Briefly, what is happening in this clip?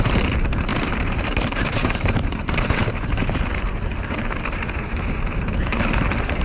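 Mountain bike running down a dirt downhill trail: steady rush of tyre and wind noise over the microphone, with frequent clicks and knocks from the bike rattling over bumps.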